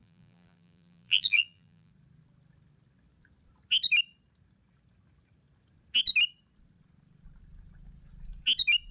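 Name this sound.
bulbul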